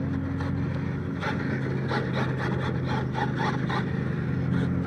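Radio-controlled monster truck's motor and drivetrain whirring steadily as it drives over dirt, with short bursts of higher sound from about a second in.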